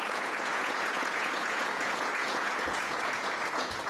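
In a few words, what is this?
applause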